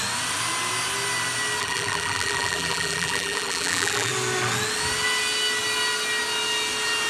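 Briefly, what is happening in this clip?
Lamello Zeta P2 slot cutter starting up with a rising whine and running steadily.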